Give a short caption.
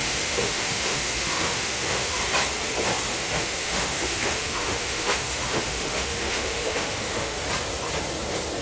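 Bulleid Battle of Britain class steam locomotive 34067 Tangmere moving slowly off with a loaded train, a loud, steady hiss of steam escaping around its wheels and cylinders, with scattered clicks from the train rolling over the track.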